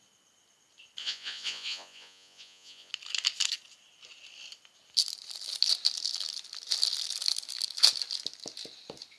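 Thin plastic packet crinkling and crackling in irregular bursts as it is handled and squeezed, with a few light knocks near the end.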